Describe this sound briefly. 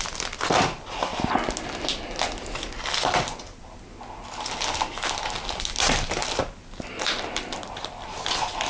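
Plastic packaging crinkling and tearing as it is cut open with a folding knife.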